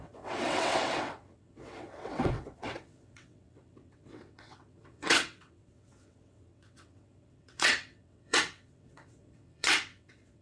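Action Army AAP-01 airsoft gas pistol being handled: about a second of rustling, a few faint ticks, then four sharp clicks from the pistol's action being worked, spaced one to three seconds apart.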